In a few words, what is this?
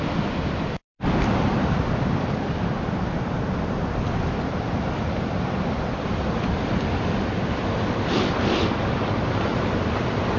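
river rapid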